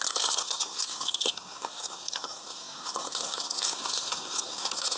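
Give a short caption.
European greenfinches feeding at a mesh bag of peanuts: a busy, irregular run of pecking clicks, crackles of the bag and wing flutters, with a brief high note or two.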